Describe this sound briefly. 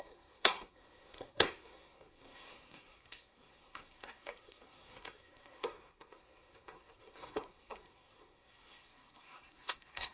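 Hard plastic scooter front cowl and headlight housing being handled and pressed into place: scattered clicks, knocks and plastic rustling.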